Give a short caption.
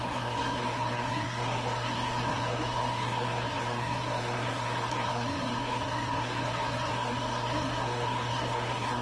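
Reef aquarium sump running: a steady pump hum over the even rush of circulating water.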